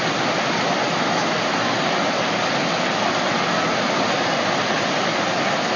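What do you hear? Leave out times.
Steady rush of a sheet of water pumped at speed up the slope of a surf-simulator wave ride, an even continuous noise like a waterfall.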